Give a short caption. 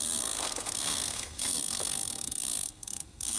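Fishing reel's line-out clicker zinging, a fast steady ratcheting as a catfish runs with the bait and pulls line off the reel.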